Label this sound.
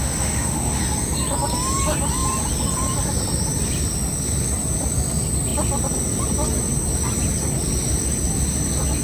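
animal calls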